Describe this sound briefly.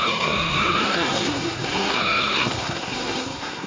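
Motorcycle engine running on the move, its pitch rising and falling.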